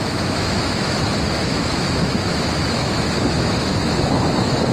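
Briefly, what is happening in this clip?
Niagara Falls pouring into the gorge: a loud, steady, dense rush of falling water, with wind buffeting the microphone.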